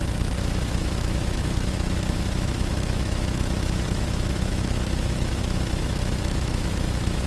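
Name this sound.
automatic gun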